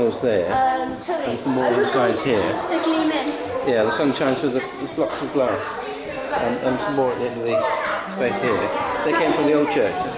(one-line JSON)
{"title": "Efford Walk Two: Windows in church - Windows in church", "date": "2010-09-24 17:49:00", "latitude": "50.39", "longitude": "-4.11", "altitude": "80", "timezone": "Europe/London"}